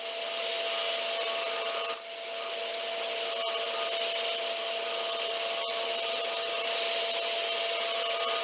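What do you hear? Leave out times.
Wood lathe spinning an olivewood blank while a gouge cuts it, truing it up round: a steady hiss of the cut over a steady whine.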